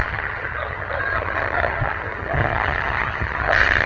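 Arena sound of a youth ice hockey game in play: a steady rink background with faint distant voices, and a couple of sharp clacks and knocks from sticks, puck and boards, one shortly after the start and one about two seconds in.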